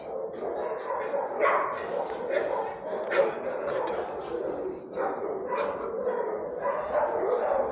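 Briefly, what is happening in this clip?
Dogs barking and yipping without a break, many at once, as in shelter kennels.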